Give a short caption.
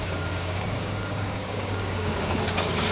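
Excavator's diesel engine running steadily with a low hum, while a backup alarm beeps on and off.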